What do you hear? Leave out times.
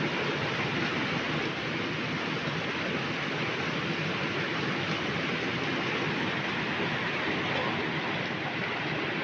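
Steady, loud rushing noise with no distinct events or rhythm, unchanging throughout.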